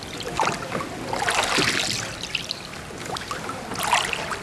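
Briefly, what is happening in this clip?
A gondola's wooden oar being worked in its forcola oarlock, with water swishing at the strokes.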